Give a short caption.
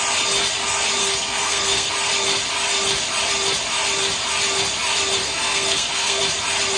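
EGO 56V cordless leaf blower running at full power: a steady whine over a rush of air, pulsing regularly as the chair it is strapped to spins.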